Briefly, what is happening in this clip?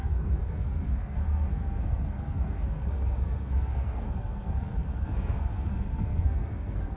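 Car cabin noise while driving: a steady low rumble of engine and tyres on the road.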